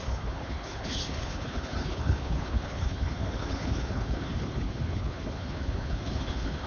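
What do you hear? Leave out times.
A freight train's autorack cars rolling past: a steady rumble of steel wheels on the rails, with scattered sharp clicks.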